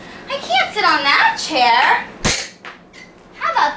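A young performer's voice speaking expressively with wide swings in pitch, broken by one sharp smack about two and a half seconds in.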